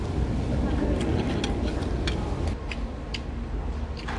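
Steady low background rumble with a few light clicks and clinks of chopsticks against dishes as a meal is eaten.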